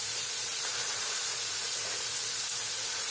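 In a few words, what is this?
frying food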